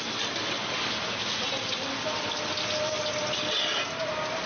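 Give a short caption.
Oil sizzling and crackling steadily in a wok as tofu pieces fry.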